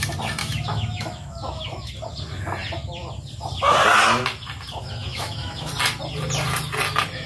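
Birds calling in a run of short, repeated calls, with one louder, harsher call about halfway through, over a steady low hum.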